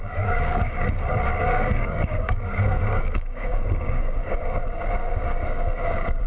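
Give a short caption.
Trek Xcaliber mountain bike rolling over smooth concrete, with a steady rumble from the tyres and wind on the microphone.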